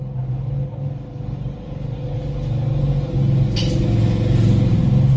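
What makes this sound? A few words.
motor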